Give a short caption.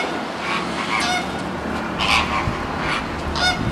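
Birds calling over and over.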